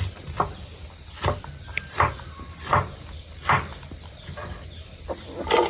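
Knife slicing through a peeled bamboo shoot, a sharp click with each cut, four loud cuts coming about two-thirds of a second apart in the middle, over the steady high-pitched drone of insects.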